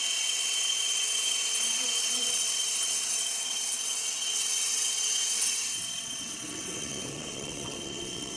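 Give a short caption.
Bee vacuum motor running steadily with a constant high whine while its hose sucks honeybees off an exposed comb colony.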